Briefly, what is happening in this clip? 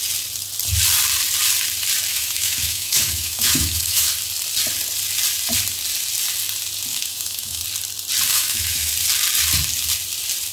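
Rice and vegetables sizzling in a hot non-stick wok on high flame, with a wooden spatula scraping and knocking against the pan as it stirs and tosses the rice.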